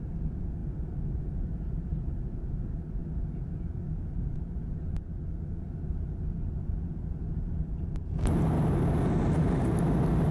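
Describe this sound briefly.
Steady low drone inside the cabin of a Boeing 717 in flight: noise from its rear-mounted Rolls-Royce BR715 engines and the air rushing past.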